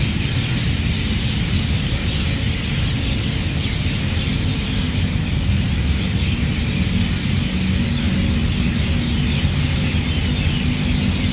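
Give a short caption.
Many birds chirping and calling together in a dense, continuous chorus.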